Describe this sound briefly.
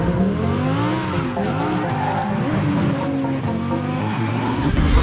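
Lamborghini Huracán V10 engine revving hard, its pitch climbing and falling several times, with tyre squeal from the car being driven sideways.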